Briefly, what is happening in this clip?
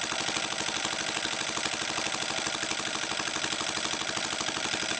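Kolm EZ65 model aircraft engine running on a test stand with its propeller spinning, on its first run.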